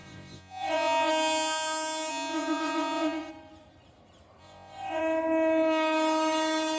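Indian Railways electric locomotive's horn sounding two long blasts as the train approaches. Each blast opens with a brief blip, and the second is still sounding at the end.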